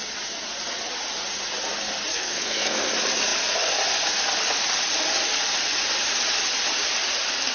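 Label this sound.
model train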